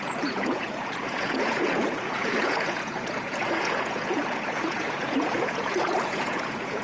Vyžuonos, Lithuania, river, birds
River flow, black woodoeckers, sunny winter day
Utenos apskritis, Lietuva, 13 February 2022